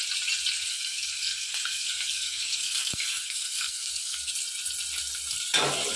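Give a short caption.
Freshly added chopped onions frying in hot oil in a metal pot, a steady hiss of sizzling.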